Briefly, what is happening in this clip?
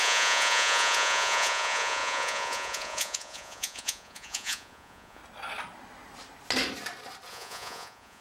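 Oster pipe threading machine running steadily with a constant motor hum while the die cuts threads on black steel gas pipe.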